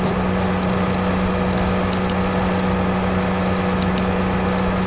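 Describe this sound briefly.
Steady low electrical hum with background hiss from the recording setup, with a few faint clicks of a computer mouse scattered through.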